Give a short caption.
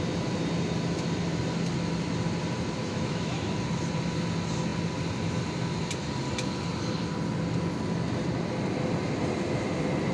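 Steady airliner cabin noise in cruise: the underwing turbofan engine's drone mixed with rushing airflow, with a few faint steady tones on top.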